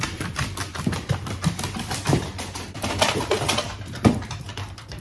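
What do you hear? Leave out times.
Miniature dachshunds' claws clicking and pattering rapidly and irregularly on bare wooden floorboards as they scamper about, with a few heavier knocks.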